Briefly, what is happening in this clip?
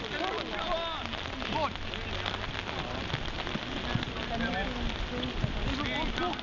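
Rain falling on an umbrella close to the microphone, a dense continuous patter of drops.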